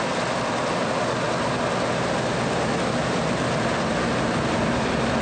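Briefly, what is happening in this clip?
Fendt combine harvester running while harvesting: a steady engine and machinery drone.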